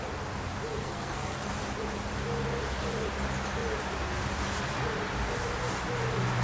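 A pigeon cooing in a repeated rhythmic phrase, over a steady low hum.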